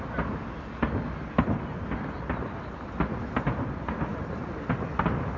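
Fireworks shells bursting high overhead: an irregular run of bangs, about one or two a second, over a steady low rumble.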